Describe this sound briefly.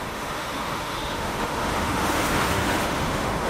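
Motorcycle riding along a road, its wind rush on the microphone mixed with the engine, getting gradually louder as the bike speeds up.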